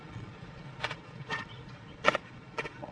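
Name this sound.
digging stick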